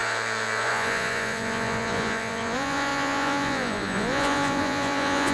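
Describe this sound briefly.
Electric motor and propeller of a PopWing RC flying wing, heard from its onboard camera.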